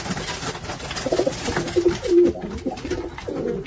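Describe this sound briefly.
Several domestic pigeons cooing in repeated bouts.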